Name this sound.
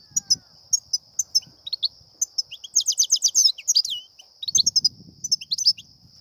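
goldfinch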